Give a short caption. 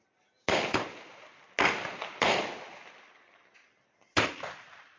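Aerial firework shells bursting overhead, about a dozen sharp bangs at uneven intervals, each dying away in an echoing tail.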